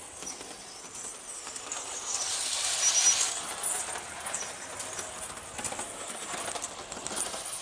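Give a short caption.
Standard gauge model trolley running on its track under live overhead catenary wire: a steady rattle of motor and wheels with light clicking.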